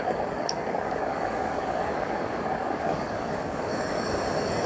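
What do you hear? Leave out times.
Propane torches firing into a small 4-inch furnace.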